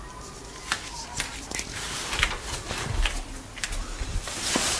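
Handling noise from a carried camera, with footsteps on a laminate floor: scattered sharp clicks and soft low thumps, then a breathy hiss near the end.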